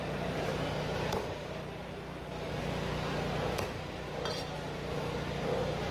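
A few sharp metallic clicks, the loudest two about two and a half seconds apart, from a knife working along a large red snapper on a wooden cutting block, over steady background noise.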